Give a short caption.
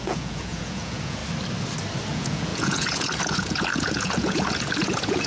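Water being poured from a plastic canister through a plastic funnel into a glass swing-top bottle, a steady splashing pour with many short rising glugs as the bottle fills.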